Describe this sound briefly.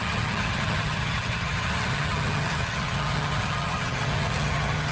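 Claas tractor diesel engines running steadily under load as they pull Lemken harrow and seed drill combinations across a field.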